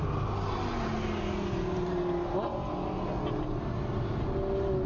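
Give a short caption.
Maserati GranTurismo's 4.3-litre V8 heard from inside the cabin, driven hard on track: the engine revs up through the gears, its pitch rising and dropping several times with gear changes and lifts off the throttle.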